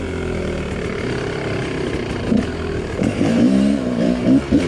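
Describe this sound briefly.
2018 Gas Gas 250XC two-stroke dirt bike engine running, its pitch rising and falling with the throttle.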